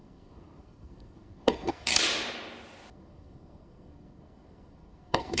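Two shots from a silenced Daystate Airwolf MCT .177 pre-charged air rifle, about three and a half seconds apart. Each is a sharp crack followed by a hiss that fades over about a second.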